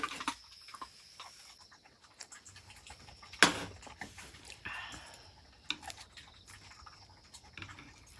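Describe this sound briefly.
A Dalmatian panting and eating, with a few sharp knocks and clicks in between.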